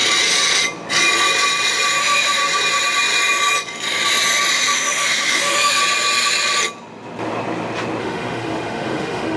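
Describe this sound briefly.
Bench brake lathe running, turning a 2009 Chevy Silverado 2500 HD front brake rotor on its arbor: a continuous metallic machine noise.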